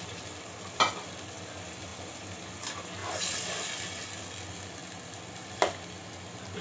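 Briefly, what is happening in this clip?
Chicken tikka masala sizzling in a hot pot as about a cup of water goes into the fried spice paste. It is stirred with a metal spatula that clinks sharply against the pot a few times.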